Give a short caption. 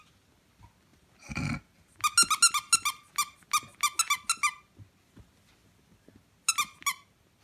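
Squeaker in a dog toy squeaking in fast runs of evenly spaced, same-pitched squeaks as puppies chew and bite it, four runs in all.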